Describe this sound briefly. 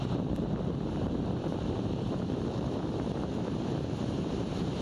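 Wind blowing across the microphone, with the wash of waves breaking on a sandy shore underneath, steady and unbroken.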